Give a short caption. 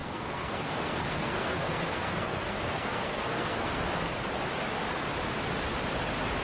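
Rushing water of a waterfall and the river rapids below it, a steady loud noise of falling and running water.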